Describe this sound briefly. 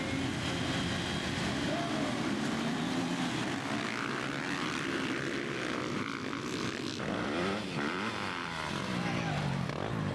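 Motocross dirt bike engines revving and running, several at once, their pitch rising and falling again and again as the throttles are opened and closed.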